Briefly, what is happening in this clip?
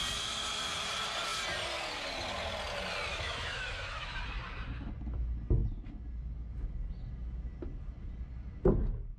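Electric circular saw cutting through a wooden block.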